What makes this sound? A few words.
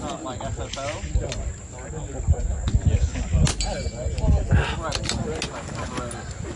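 rifle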